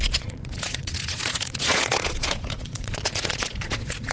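Crinkling and crackling of a Modern Horizons 2 booster pack's foil wrapper as it is handled and opened, busiest about one to two seconds in.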